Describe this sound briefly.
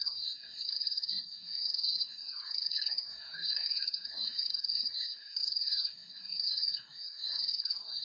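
Night chorus of frogs and insects.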